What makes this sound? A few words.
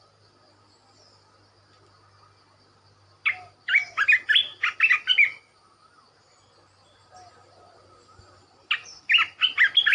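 bulbul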